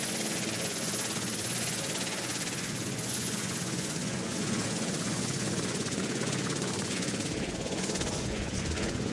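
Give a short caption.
Sikorsky VH-3 Sea King helicopter (Marine One) running on the ground and lifting off, its twin turboshaft engines giving a steady high whine over the rotor's chop.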